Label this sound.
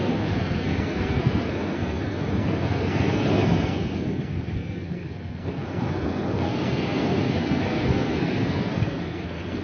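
ocean waves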